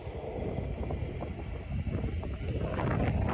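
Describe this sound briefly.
Wind buffeting a phone's microphone while moving along a street: an uneven rumble and hiss that swells and fades, with scattered sharp clicks.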